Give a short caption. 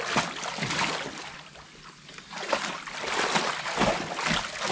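Water splashing and rushing in irregular bursts as sticks and mud are pulled from a beaver dam, opening it up so the pond drains.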